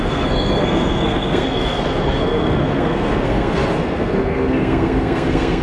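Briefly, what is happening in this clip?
Kawasaki R62 subway train pulling into the station alongside the platform, its wheels rumbling and clicking over the rail joints.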